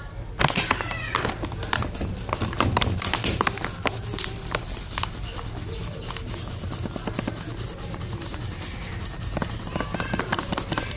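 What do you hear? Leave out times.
Kitchen handling sounds: scattered clicks and knocks of a spoon and dishes, with rustling and scraping.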